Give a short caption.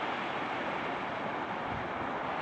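Fast brown floodwater rushing over a flooded road embankment, a steady gushing like a small waterfall.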